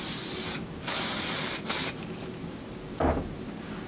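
Spray wax (Kevin Murphy Touchable) misted from a can onto hair in three hissing bursts, two long and one short. Then a single sharp knock about three seconds in.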